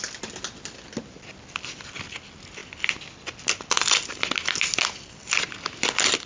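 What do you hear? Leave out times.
Soap wrappers, plastic film and a cardboard soap box, crinkled and torn open by hand.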